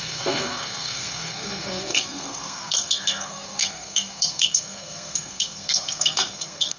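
Carrot strips deep-frying in hot oil: a steady sizzle for about two seconds, then a quieter hiss with many sharp crackles and pops as the strips are lifted out on a ladle.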